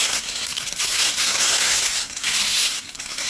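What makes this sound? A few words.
plastic bag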